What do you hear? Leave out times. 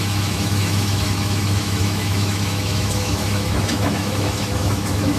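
Drain pump of an AEG Lavamat 800HC washing machine running with a steady hum as the wash water is pumped out before the first rinse.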